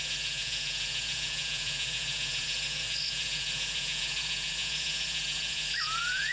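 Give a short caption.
Fiery-necked nightjar calling.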